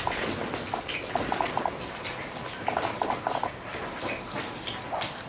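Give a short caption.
Water dripping in a flooded building: many scattered drips.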